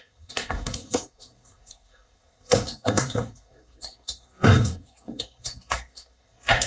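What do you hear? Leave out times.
Irregular knocks, clinks and clatter of kitchenware being handled.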